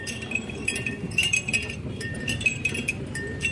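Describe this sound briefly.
Hand-cranked sugarcane juice press being turned, with small bells on the machine jingling over and over in a rapid, uneven rhythm above a steady low rumble of the rollers.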